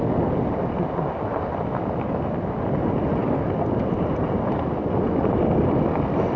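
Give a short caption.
Mountain bike rolling downhill on a dirt singletrack: a steady rush of tyre noise and wind on the camera microphone, with a few light clicks and rattles from the bike over the rough trail.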